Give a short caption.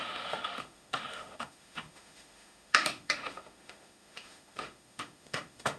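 Irregular metal clinks, knocks and rattles of bolts, washers, wing nuts and an aluminium bar being handled and fitted on a plywood sled. The clatter comes in clusters.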